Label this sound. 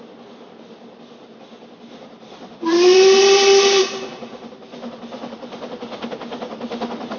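steam locomotive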